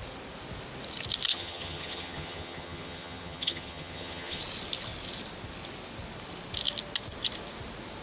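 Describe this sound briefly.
Dense, steady high-pitched shrill of summer insects, with a few sharp clicks scattered through it.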